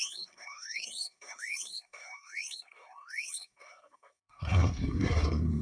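Guinea pigs wheeking: five rising, whistled squeals in quick succession. About four and a half seconds in, a sudden, loud, low and rough sound takes over and continues.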